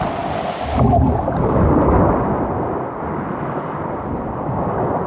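Small sea waves washing over a pebble shore. About a second in comes a louder, deeper rush lasting a second or so, and after it the sound is duller.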